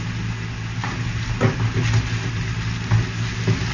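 Onions, bacon and kimchi sizzling in a nonstick frying pan while a slotted spatula stirs them, scraping and knocking against the pan about five times. A steady low hum runs underneath.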